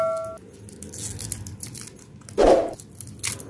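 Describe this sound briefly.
Foil lollipop wrapper crinkling and tearing as it is peeled off the candy, in scattered crackles.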